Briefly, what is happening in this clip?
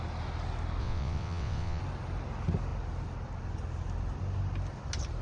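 Car running at low speed, heard from inside.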